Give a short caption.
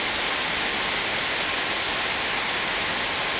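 The Tzaráracua, a waterfall about 40 m high on the Cupatitzio River, crashing into its plunge pool: a steady, dense rush of falling water.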